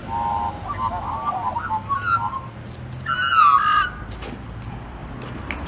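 Australian magpies calling while fighting on the ground: a run of squawking and warbling calls, with the loudest, harshest call about three and a half seconds in.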